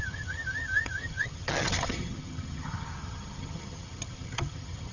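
A person whistles a warbling, trilling whistle for about a second and a half to make a feral hog lift its head, then a rifle shot goes off, very loud and trailing off in an echo. A sharp click follows near the end.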